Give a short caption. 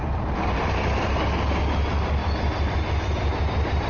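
ALCO RS-32 diesel-electric locomotive working under load as it passes, its turbocharged V12 engine giving a deep, pulsing rumble, with a high turbocharger whine that climbs steadily in pitch.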